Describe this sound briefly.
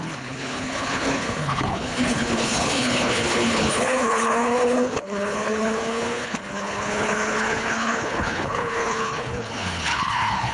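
Rally car engines at full throttle, the note climbing and dropping as the cars rev through several gear changes, with tyres sliding on gravel.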